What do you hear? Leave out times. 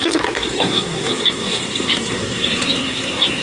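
Night insects trilling steadily, with a high pulsing chirr under it.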